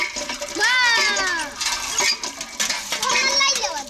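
Children's voices calling and chattering, with a sharp knock a little after two seconds in.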